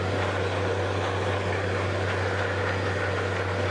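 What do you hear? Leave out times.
Borewell drilling rig's engine running steadily, a loud even drone.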